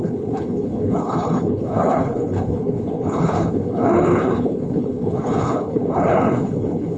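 Breathing close to the microphone, a breath in and a breath out about every two seconds, over a steady low hum.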